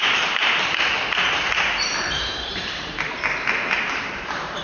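Spectators clapping after a table tennis rally, dying away about two seconds in, followed by scattered clicks of table tennis balls in the hall.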